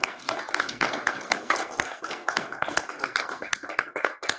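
A few people clapping their hands, the claps thinning out near the end.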